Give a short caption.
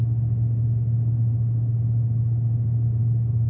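Steady low rumble of engine and tyre noise heard inside a car cruising at highway speed.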